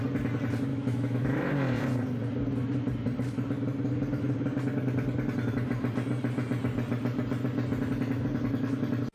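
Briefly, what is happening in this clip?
Drag-race motorcycle engine being revved during an ECU tuning sound check.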